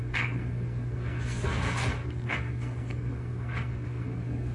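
A few short, soft rustles and swishes from a feather being waved about as a cat swats at it with its paws, over a steady low hum.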